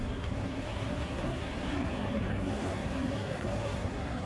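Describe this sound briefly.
A car driving slowly past close by, its engine and tyres on asphalt swelling slightly as it goes by, over a steady background hum.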